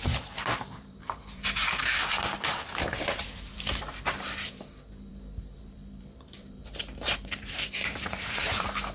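Paper pages of a thin booklet being handled and turned, rustling in two spells with a quieter pause between them.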